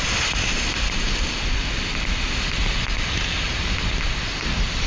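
Strong wind buffeting the microphone over the steady wash of breaking surf, with a scattering of sharp clicks.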